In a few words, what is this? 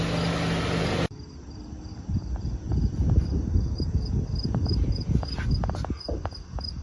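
cricket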